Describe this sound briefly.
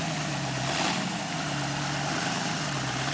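Rock-crawling buggy's engine running close by, its pitch rising and falling over and over as the throttle is worked through the boulders.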